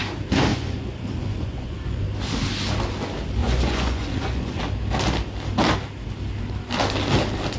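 Folded cotton sarees and a paper catalog card being handled and set down on a cloth-covered surface: soft rustling with a sharp tap about half a second in and a louder one about five and a half seconds in.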